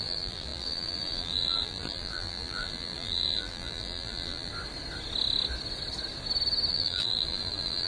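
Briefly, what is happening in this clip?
Night chorus of frogs and insects: a steady high trill.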